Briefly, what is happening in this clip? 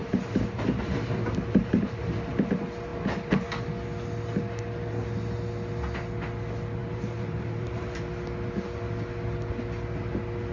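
Passenger train heard from inside a carriage.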